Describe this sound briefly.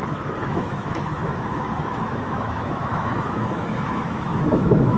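Road traffic on a rain-wet street: a steady noisy wash of passing vehicles.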